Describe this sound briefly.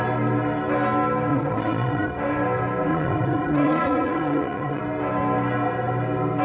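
Lund Cathedral's church bells ringing to call the congregation to High Mass. Several bells swing together, their strikes overlapping in an uneven stream over a steady low hum.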